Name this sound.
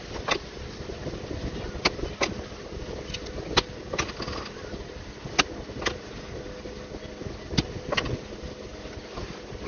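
desoldering pump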